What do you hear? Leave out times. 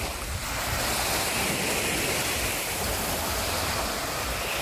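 Small Black Sea waves breaking and washing up a sandy beach, the surf swelling several times, with wind rumbling on the microphone.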